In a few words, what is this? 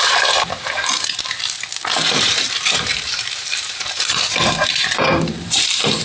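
frying egg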